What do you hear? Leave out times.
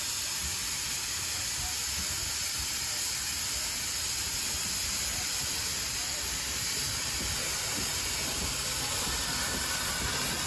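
SE&CR O1-class steam locomotive No. 65 running past with its train, giving a steady, loud hiss of steam over a low rumble.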